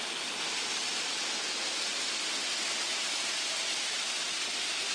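Heavy rain pouring down, a steady hiss.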